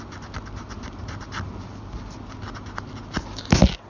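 Wiping by hand: faint, scratchy rubbing in many short strokes as a cloth or fingers wipe a surface close to the microphone. Near the end comes one loud, brief bump of handling.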